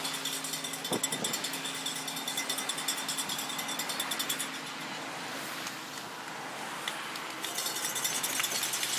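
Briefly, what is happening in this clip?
Cars in a cycle-race convoy driving past one after another up a climb, engines running steadily.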